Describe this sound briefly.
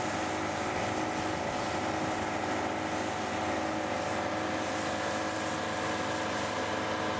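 Fire engine running steadily at constant speed, driving its water pump to supply a hose in use.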